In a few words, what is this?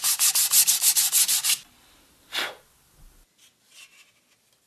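sandpaper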